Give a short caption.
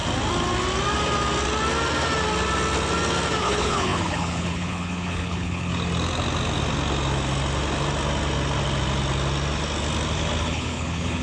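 Farm tractor's diesel engine running steadily under load as it drags a rotary tiller through flooded paddy mud.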